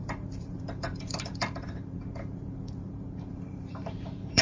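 Small metallic clicks and scrapes of pliers working a steel pin into a towing hook's bracket, with one sharper click near the end, over a steady low hum.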